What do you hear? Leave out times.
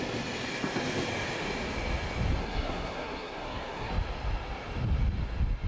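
Freight train of container wagons passing at speed, a loud steady rush and rumble of wheels on the rails.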